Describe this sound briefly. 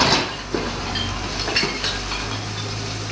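Excavator bucket breaking up a concrete water tank.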